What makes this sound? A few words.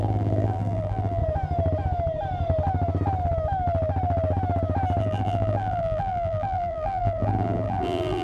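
ambulance siren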